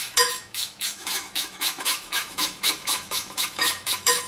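Small hand ratchet clicking in a steady run, about five clicks a second, as 10 mm bolts are snugged down (not yet torqued) into the engine's oil girdle. A little after the start and again near the end, the metal socket clinks with a short ring.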